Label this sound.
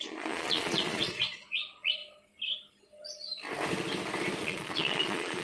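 sewing machine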